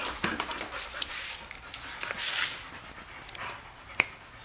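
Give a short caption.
Dogs, a young American Staffordshire terrier and a pit bull puppy, panting hard from play in quick, breathy strokes.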